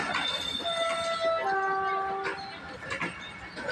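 Passenger train coaches rolling past at speed, their wheels clicking over the rail joints. In the middle a steady two-note tone sounds for about a second and a half, first higher, then lower.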